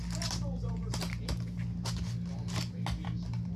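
A retail cardboard box and its plastic packaging being opened by hand to take out a 2.5-inch SSD: irregular crinkling and sharp plastic clicks, with a steady low hum underneath.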